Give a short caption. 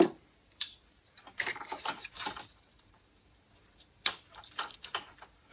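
Hand work on car wiring: scattered light clicks, taps and short scrapes of wire and small tools being handled.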